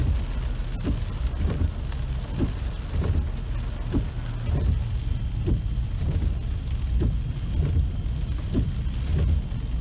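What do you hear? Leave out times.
Heavy rain hitting a car's roof and windshield in separate, irregular drops, heard from inside the car over a steady low rumble of the vehicle and traffic.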